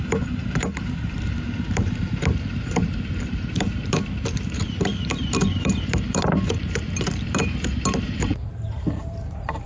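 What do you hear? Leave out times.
A knife chopping food on a wooden board.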